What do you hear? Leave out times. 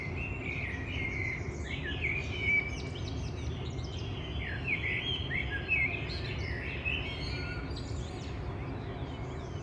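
Several songbirds chirping and singing in short, overlapping phrases that come in clusters with brief lulls, over a steady faint background noise of open outdoor ambience.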